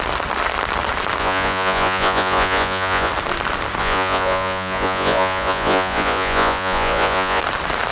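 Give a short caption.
Steady rain falling: a dense, even patter of drops hitting hard surfaces close by.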